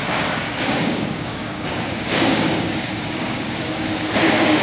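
Electric overhead bridge crane running in a steel factory hall: a steady mechanical hum and rumble with a droning tone that steps up louder about two seconds in and again near the end.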